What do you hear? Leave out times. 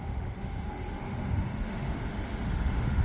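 Street traffic dominated by a passing public-transport vehicle.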